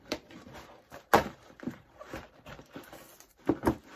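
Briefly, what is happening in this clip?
A shoe box and its wrapping being opened by hand.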